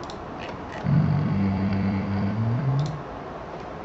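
A few light computer mouse clicks in the first second and another near three seconds. Between them a low, steady hum lasts about two seconds and rises slightly in pitch as it ends.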